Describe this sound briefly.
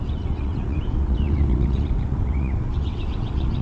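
Birds calling: bursts of rapid chattering trills and short swooping chirps, over a steady low rumble.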